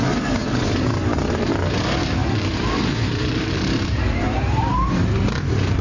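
Suzuki AX100 two-stroke single-cylinder motorcycle engine running, its pitch rising briefly a few times.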